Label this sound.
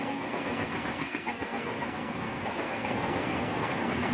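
train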